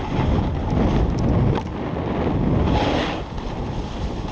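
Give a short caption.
Wind rushing over an action camera's microphone as a snowboard slides downhill over groomed snow, the rush swelling and easing in waves with the board's turns.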